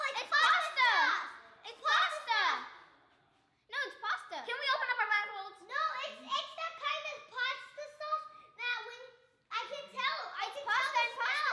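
Children's high voices talking and exclaiming, with two short pauses.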